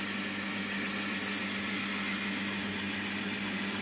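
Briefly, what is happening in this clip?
Metal lathe running with a steady motor hum while a large twist drill in the tailstock cuts into a spinning steel bushing.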